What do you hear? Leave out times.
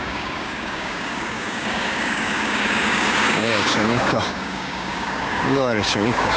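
Cars passing by on a road, each a swelling and fading rush of tyre and engine noise.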